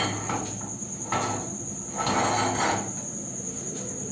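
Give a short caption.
A steady high-pitched insect trill runs throughout.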